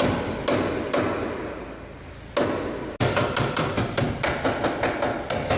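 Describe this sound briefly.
Hammer blows on steel, struck on the damaged front rail while it is held under pull on the straightening bench.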